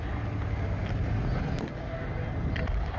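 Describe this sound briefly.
Aerial fireworks.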